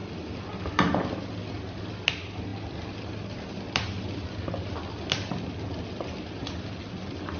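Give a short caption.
Cauliflower florets being snapped off the head by hand over a wooden board.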